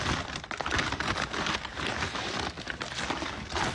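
A bag being rummaged through: steady crinkling and rustling with many small clicks and crackles as things are pushed around inside it, in a search for a missing item.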